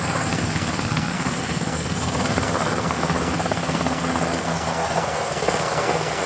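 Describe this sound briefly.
UH-60J rescue helicopter's twin turboshaft engines and main rotor running loud as it lifts off from the grass and flies away.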